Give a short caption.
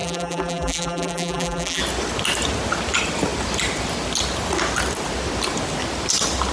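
Close-miked eating of fried chicken wings: bites and crunches into the fried skin between spells of chewing.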